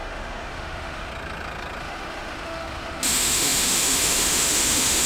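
A diesel truck idling. About three seconds in, a loud steady hiss sets in suddenly as shelled corn pours from a raised dump trailer's gate onto the grate of a grain auger hopper, with the engine still running underneath.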